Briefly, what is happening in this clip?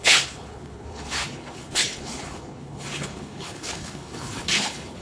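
About six short, irregularly spaced scuffing, rustling noises from someone moving about while filming.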